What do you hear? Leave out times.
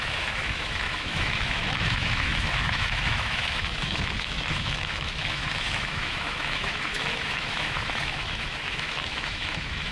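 Wind buffeting the microphone, a steady uneven rumble with a hiss over it.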